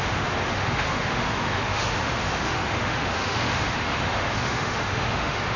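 Steady outdoor background noise with a low rumble, with a few faint high chirps and small clicks over it.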